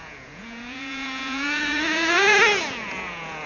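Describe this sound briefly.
Traxxas T-Maxx nitro RC monster truck's small glow engine revving hard and easing off again and again as it is driven, its pitch climbing on the throttle and dropping between runs.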